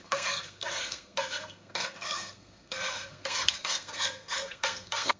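Spoon stirring and scraping around a stainless steel pan, mixing powdered milk into milk, in quick repeated strokes about two a second.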